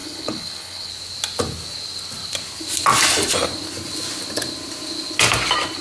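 A few sparse metallic clinks and knocks as a steel socket on a ratchet handle is set down on a wooden block and the ratchet is pulled off it. The loudest clink comes about two and a half seconds in. A faint steady high whine and a low hum run underneath.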